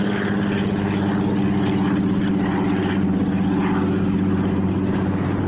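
Single-engine floatplane's propeller engine running in flight, a loud, steady drone that holds one pitch.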